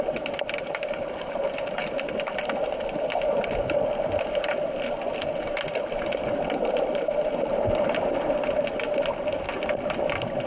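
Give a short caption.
Underwater sound picked up by a GoPro in its housing: a steady hum and water hiss, dotted with many small crackling clicks.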